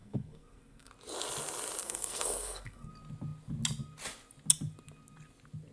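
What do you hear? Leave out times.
Boiled crawfish being eaten: several sharp cracks as the shell is broken and peeled by hand, with chewing in between.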